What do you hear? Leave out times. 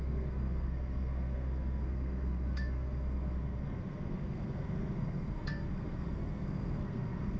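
Long-haul truck's diesel engine running steadily with a low drone, heard from inside the cab.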